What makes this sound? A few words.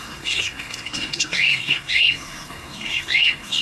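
budgerigar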